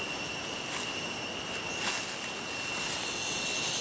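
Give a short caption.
Loud, steady, high-pitched drone of a tropical forest insect chorus, holding several constant shrill tones without a break.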